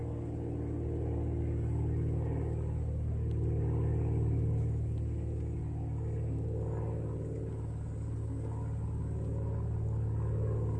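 Small boat motor pushing a wooden canoe along, running at a steady, even hum.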